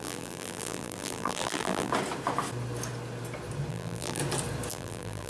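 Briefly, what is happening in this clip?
Metal hand tools clinking and a small ratchet wrench clicking, in irregular sharp clicks with a few quick clusters.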